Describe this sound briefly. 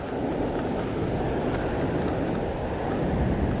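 Wind buffeting the microphone over surf washing against a rock ledge: a steady rumbling rush, with a couple of faint clicks.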